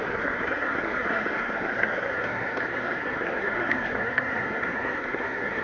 Underwater hydrophone recording of boats exiting South Haven Harbor to Lake Michigan